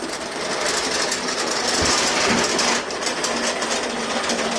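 Ariens 1028 snowblower's 10 HP single-cylinder four-stroke engine running, warming up before an oil change, with a fast, even clatter. It grows louder up to about three seconds in, then eases slightly.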